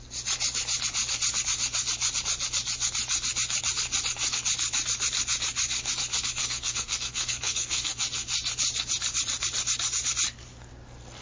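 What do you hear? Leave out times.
Toothbrush scrubbing lead and carbon fouling off a rimfire suppressor part, a fast back-and-forth rasping scrape.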